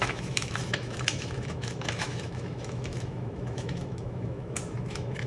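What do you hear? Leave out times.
A sheet of paper being folded by hand into a paper airplane: irregular crisp rustles and scrapes as fingers press and run along the creases against the board, with a faint steady low hum beneath.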